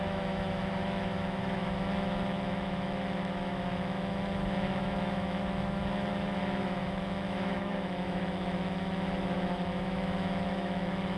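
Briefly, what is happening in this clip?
DJI Phantom quadcopter's electric motors and propellers whining steadily in flight, heard close up from the camera mounted on the drone; several pitches drift slightly up and down over a constant low hum.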